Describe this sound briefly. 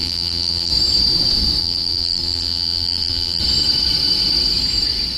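Insects keep up a steady, high-pitched drone.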